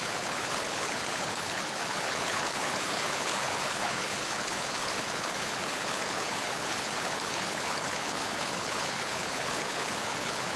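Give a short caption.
Heavy rain falling steadily.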